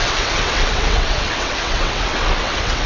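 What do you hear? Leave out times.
Steady rush of surf and breaking waves, with wind rumbling on the microphone.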